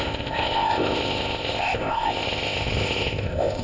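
A rapid, steady rattle of airsoft guns firing in full-auto bursts, easing off about three seconds in, with faint distant shouts.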